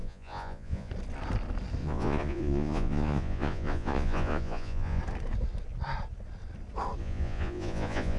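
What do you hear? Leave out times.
Wind buffeting the microphone of a camera riding on a Cube Stereo full-suspension mountain bike going fast downhill. Under the rumble the bike rattles and clatters with the tyres on rough dirt and rock.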